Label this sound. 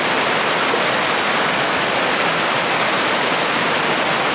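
rushing water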